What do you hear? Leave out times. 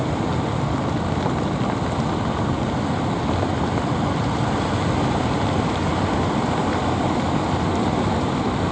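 Steady wash of surf on a rough sea, mixed with wind.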